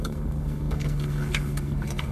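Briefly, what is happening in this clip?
Close-miked chewing of grilled chicken: wet mouth clicks and smacks.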